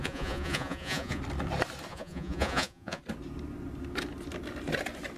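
Cardboard box and clear plastic clamshell packaging handled and pulled apart: scattered clicks, scrapes and crinkles of plastic and cardboard, over a low steady hum.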